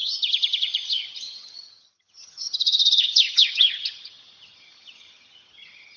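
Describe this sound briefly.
A bird singing.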